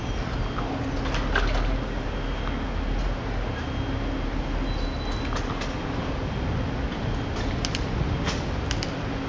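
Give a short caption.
Steady low rumble of a bicycle being ridden over pavement.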